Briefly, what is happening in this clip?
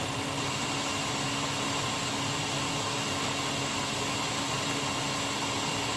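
Countertop blender running at high speed, blending a full jar of watermelon into juice.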